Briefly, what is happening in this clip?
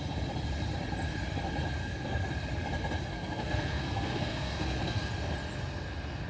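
A multi-coach passenger train passing at line speed on an electrified main line.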